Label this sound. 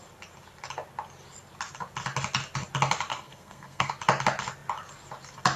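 stirring utensil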